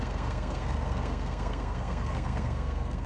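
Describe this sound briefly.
Heavy rain falling steadily against a window, a continuous even hiss with a low rumble underneath and no thunderclaps.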